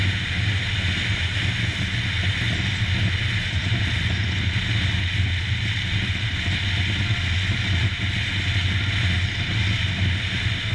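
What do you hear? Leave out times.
Royal Enfield Himalayan's single-cylinder engine running steadily at cruising speed, heard from a handlebar-mounted action camera, with wind and road noise over it.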